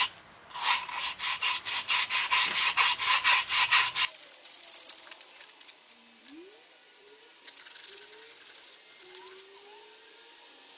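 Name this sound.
hand sanding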